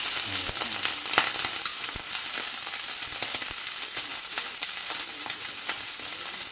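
Chicken pieces sizzling in hot oil in a stainless steel frying pan, freshly added: a steady hiss with scattered pops that slowly dies down.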